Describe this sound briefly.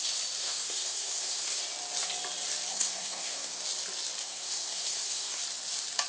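Onion, tomato, coconut and dal mixture sizzling in oil in a stainless steel kadai, stirred and scraped with a wooden spatula, with a few sharp taps of the spatula on the pan.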